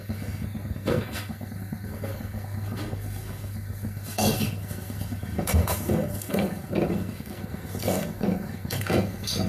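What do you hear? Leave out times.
Steel spatula scraping and clanking against a stainless steel pan as thick broken wheat rava kesari is stirred to mix in jaggery syrup. The knocks and scrapes are irregular, with a few louder clanks, over a steady low hum.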